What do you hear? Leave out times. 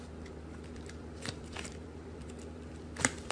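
Slime being poked, pressed and stretched by hand.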